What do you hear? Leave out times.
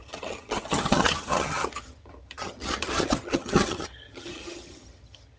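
A tape-wrapped cardboard box being handled and worked open: cardboard scraping and rustling and packing tape tearing, in irregular bursts.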